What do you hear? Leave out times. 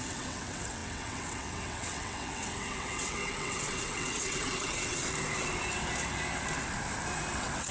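Road traffic on a highway: vehicles passing close by with a low engine hum.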